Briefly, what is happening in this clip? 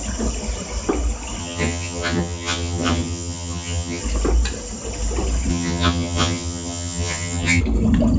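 Spaghetti, green beans and tuna tossed in a frying pan with a wooden spatula: repeated clattering scrapes and knocks against the pan over a steady hiss and low rumble from the hot pan on the gas burner.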